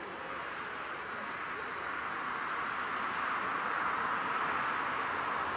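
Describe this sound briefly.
Airbus A330-300 airliner's twin jet engines at take-off power during the take-off roll, lift-off and initial climb: a steady rushing roar that grows steadily louder as the aircraft climbs toward the listener.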